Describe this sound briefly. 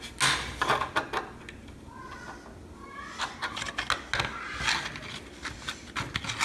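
Lego minifigures and plastic bricks being handled: irregular sharp clicks and taps of plastic on plastic and on a wooden tabletop, with soft rubbing between, the loudest cluster of clicks late on.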